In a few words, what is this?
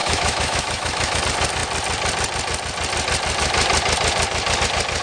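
tractor engine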